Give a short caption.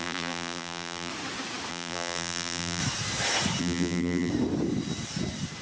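Steady hiss of outdoor background noise.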